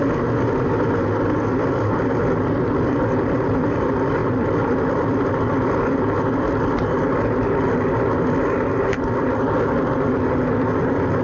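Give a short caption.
Steady wind and road noise on a bike-mounted camera riding through city traffic.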